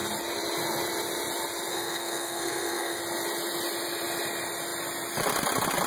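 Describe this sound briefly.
Cordless DeWalt impact wrench driving an impact-rated hole saw into thick steel plate.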